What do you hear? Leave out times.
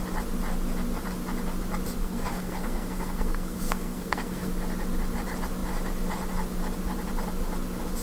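Sailor Pro Gear Slim fountain pen's medium nib writing on planner paper: faint scratching as it moves, with small ticks as the nib lifts and touches down between strokes. A steady low hum runs underneath.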